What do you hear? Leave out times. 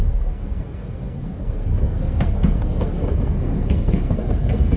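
LNER Azuma (Hitachi Class 800-series) train running past close by: low rumble of wheels on rail with clickety-clack over the joints.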